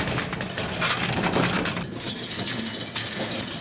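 Steel roll-up door being raised by its hand chain: a steady metallic rattle of the door slats with clinking chain links.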